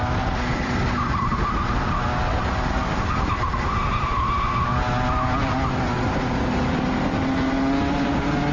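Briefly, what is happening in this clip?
Rotax kart's two-stroke engine running hard, its pitch climbing and dropping back several times as it accelerates and lifts off.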